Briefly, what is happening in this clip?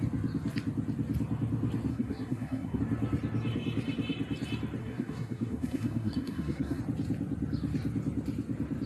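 Motorcycle engine running steadily while riding at low speed, a constant low drone of fast, even firing pulses.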